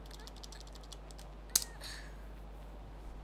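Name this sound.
computer keyboard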